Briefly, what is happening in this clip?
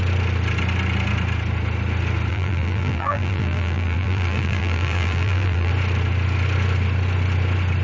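Steady low hum of an idling engine, even throughout.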